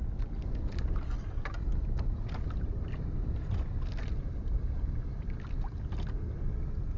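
Steady low rumble of wind and sea around a small open fishing boat at sea, with scattered light knocks and taps from the boat.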